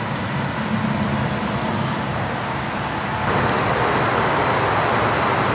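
Steady outdoor night ambience: a low rumble under a constant high-pitched whine. The noise jumps louder abruptly a little past halfway.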